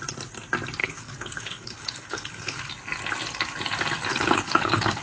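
Water being poured from a small plastic container into the top opening of an ultrasonic essential oil diffuser's reservoir: a faint trickle that grows louder through the second half.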